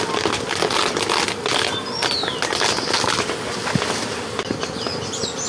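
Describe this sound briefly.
Bees buzzing in a steady swarm around an opened hive that is being smoked, with scattered sharp clicks and knocks.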